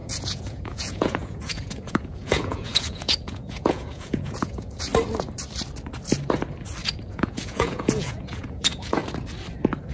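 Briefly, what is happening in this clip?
Tennis rally: sharp pops of racket strings striking the ball.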